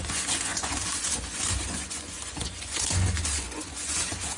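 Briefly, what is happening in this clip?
Cardboard box being opened by hand: the flaps rustle, scrape and crinkle in irregular bursts.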